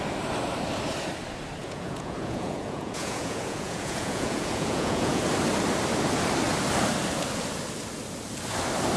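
Ocean surf breaking and washing up the sand, a steady rush that swells louder twice, midway and near the end.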